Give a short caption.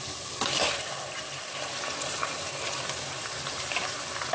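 Onions frying in hot mustard oil in a pressure cooker, sizzling steadily as raw mutton pieces are added by hand.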